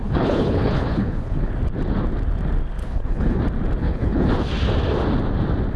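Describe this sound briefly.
Wind buffeting the microphone of a camera riding along on a moving recumbent trike: a steady low rumble that swells in gusts several times.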